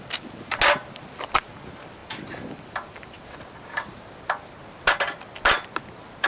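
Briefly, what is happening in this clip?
A small aluminium stepladder being handled and set down: a series of separate light clanks, clicks and scrapes.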